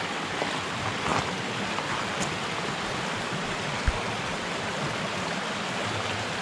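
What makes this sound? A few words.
flash flood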